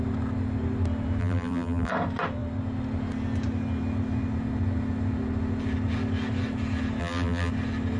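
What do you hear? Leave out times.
Culiau Customizer engraving pen's small motor humming steadily.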